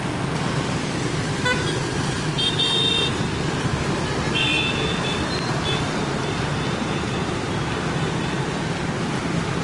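Steady roadside traffic noise with two short vehicle horn toots, about two and a half and four and a half seconds in. The sound cuts off abruptly just before the end.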